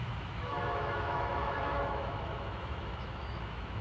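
Diesel locomotive air horn on NS 9719, a GE C44-9W, giving one steady chord of about a second and a half, as a train sounds for a grade crossing. A steady low rumble runs underneath.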